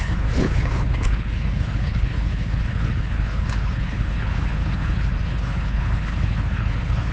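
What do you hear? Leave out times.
Steady low rumble of outdoor background noise.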